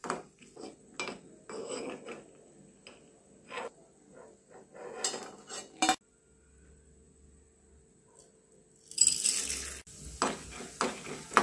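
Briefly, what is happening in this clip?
Steel ladle scraping and clinking against a small aluminium pan while stirring ingredients frying in oil.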